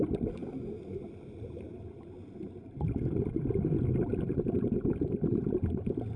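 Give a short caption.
A scuba diver's regulator breathing underwater.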